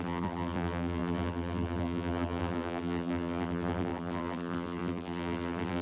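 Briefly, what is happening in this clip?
A pack of small stock-car-style race cars running flat out around a tight indoor arena track, their engines making a constant, loud din.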